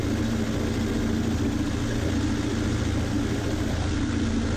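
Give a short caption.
Cessna 140A's piston engine and propeller running at a steady, unchanging speed: a loud, continuous drone.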